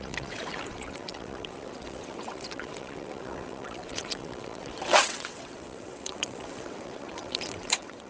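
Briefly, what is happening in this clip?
A steady wash of shallow sea water sloshing around a wading angler, dotted with small clicks.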